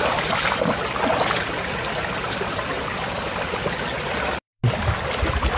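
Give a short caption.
Shallow river water sloshing and splashing as two people wade through it, with scattered sharper splashes. Faint high chirps repeat throughout.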